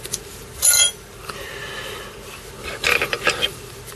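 Small metal fly-tying tools clinking and clicking as they are handled: one sharp burst about a second in and a short run of clicks around three seconds in.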